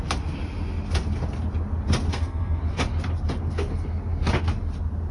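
Scattered light clicks and knocks, irregular and about a second or less apart, over a steady low rumble, inside a caravan.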